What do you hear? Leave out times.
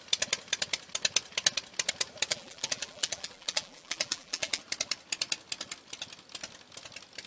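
V-twin engine of a custom Harley-Davidson-style chopper idling with a fast, uneven ticking beat.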